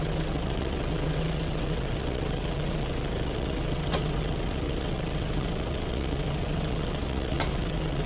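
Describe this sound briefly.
Kubota L4701 tractor's four-cylinder diesel engine idling steadily.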